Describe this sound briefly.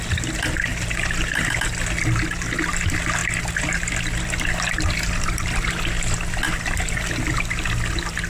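Water trickling in a garden koi pond, a steady crackly run of small splashes and ticks over a low hum.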